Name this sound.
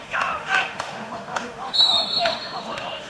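voices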